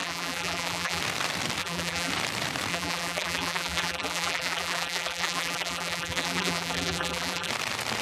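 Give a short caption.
Heavy downpour falling steadily on a wet street, an even hiss of rain.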